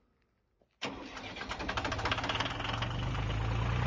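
Compact tractor's engine, just rebuilt with new piston rings and rod bearings, starting on its first try after the rebuild: it fires about a second in, catches at once and runs on to a steady idle, growing a little louder as it comes up to speed.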